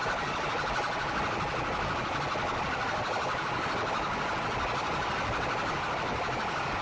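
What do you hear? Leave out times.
A wall of horn loudspeakers on a DJ sound rig blasts a constant, harsh, blaring sound at full volume.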